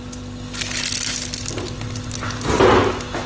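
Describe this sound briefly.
Plastic piping bag crinkling as it is squeezed to pipe whipped-cream rosettes.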